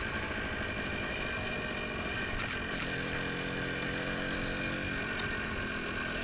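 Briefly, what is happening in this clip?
Garelli Rally Sport two-stroke moped engine running under way with wind rushing over the handlebar-mounted camera, its pitch falling as it slows.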